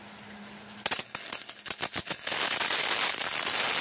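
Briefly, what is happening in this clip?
Welding arc of a wire-feed (MIG-type) welder running a bead on steel. A steady low hum comes first.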